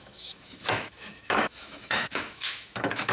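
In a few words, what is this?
wood knocking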